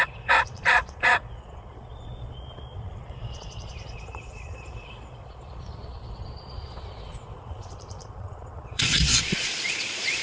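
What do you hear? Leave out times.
Wild turkey calling.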